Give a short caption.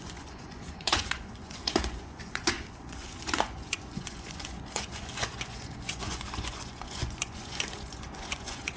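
A plastic mailer bag being torn open and crinkled by hand, in irregular sharp crackles and rips.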